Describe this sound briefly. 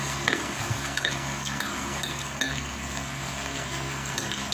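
Metal spoon clinking against a dish of dipping sauce.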